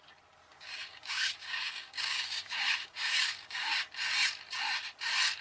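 Small hobby servo buzzing as it is swung back and forth by a servo tester, in short repeated bursts about two a second that begin about half a second in. It is steering a toy jet ski's water-jet nozzle.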